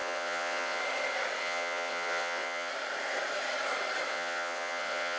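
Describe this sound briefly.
Handheld hair dryer switched on and running steadily, blowing air with a constant motor hum and a faint whine, drying wet acrylic paint.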